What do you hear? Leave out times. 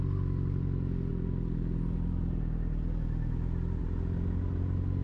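Yamaha Fazer 600's inline-four engine running under a rider. It holds a steady note.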